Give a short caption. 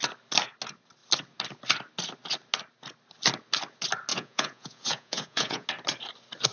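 A tarot deck being shuffled by hand.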